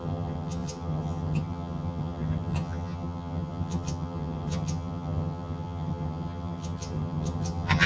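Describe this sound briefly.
Scattered clicks of a computer mouse and keyboard, many in quick pairs, over a low steady hum.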